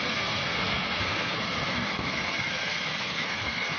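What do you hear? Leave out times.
Steady roar of a flash-flooded river rushing past in full spate.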